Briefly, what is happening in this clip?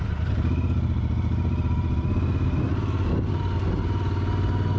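Motorcycle engine running steadily at low speed while riding over a rough dirt track, a constant low drone.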